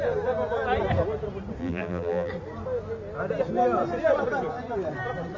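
Several men talking at once, with indistinct, overlapping chatter.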